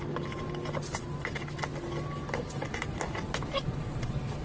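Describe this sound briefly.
Scattered small clicks and taps from a knife and cut tyre rubber being handled, as the zigzag-cut sidewall of a car tyre is cut free and lifted out, over a faint low steady hum.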